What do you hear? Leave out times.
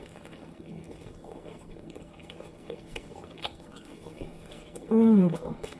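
Two people chewing bites of crispy fried chicken sandwiches: faint crunching and wet mouth sounds.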